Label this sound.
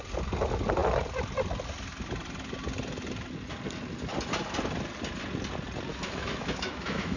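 tractor engine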